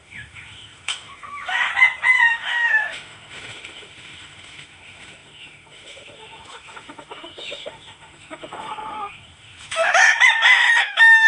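A rooster crowing twice, once about one and a half seconds in and again near the end, each crow a drawn-out call that drops in pitch as it ends. Quieter short chicken calls come in between.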